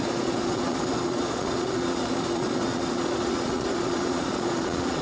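Durma AD-S 30175 press brake's hydraulic pump running with a steady hum and hiss while the ram is lowered at slow speed.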